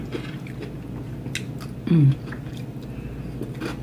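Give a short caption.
A person chewing a mouthful of vegetable nachos close to the microphone: many small crunches and wet mouth clicks.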